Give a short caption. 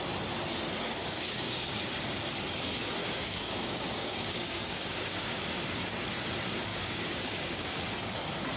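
Teriyaki-marinated striploin steaks sizzling steadily in a frying pan, the sauce bubbling around the meat.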